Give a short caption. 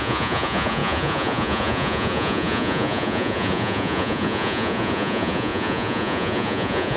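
Freight train cars rolling past close by, a steady rumble and clatter of steel wheels on the rails.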